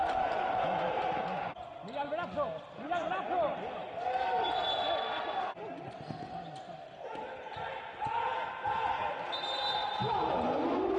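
Handball court sound: the ball bouncing on the floor, shoes squeaking and players calling out, with a couple of short high whistle tones. The sound changes abruptly at several edit cuts.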